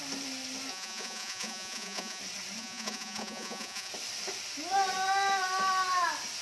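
Sliced mushrooms and chicken sizzling steadily in a frying pan, stirred with a spatula. About five seconds in, a voice holds one long note for a second and a half, louder than the frying.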